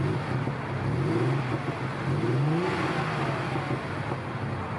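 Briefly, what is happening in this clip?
Porsche 964 911 Turbo S2's turbocharged flat-six revving and accelerating, its pitch climbing in repeated rising sweeps and dropping back as it shifts up through the gears. The sound jumps abruptly between runs a few times.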